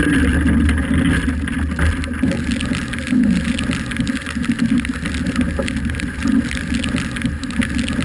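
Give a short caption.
Boat and water noise picked up by a camera on a Hobie 21 catamaran's mast.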